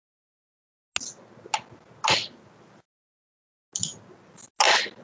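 Computer keyboard and mouse clicks, about six sharp separate strokes, the loudest about four and a half seconds in.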